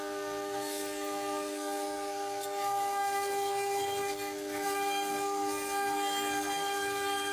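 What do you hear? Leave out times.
CNC router spindle whining steadily at a constant pitch while its bit cuts 4 mm flat fibreglass sheet.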